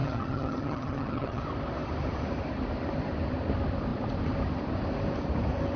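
Steady low rumble of distant city traffic, with a faint steady hum above it.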